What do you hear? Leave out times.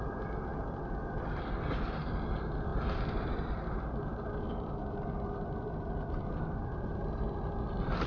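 Inside a Volvo B7RLE single-deck bus on the move: the rear-mounted six-cylinder diesel engine and road noise run steadily through the cabin.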